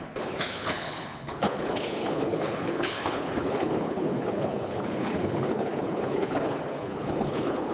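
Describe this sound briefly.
Skateboard wheels rolling around a wooden bowl in a continuous rumble, broken by sharp clacks of the board hitting the surface.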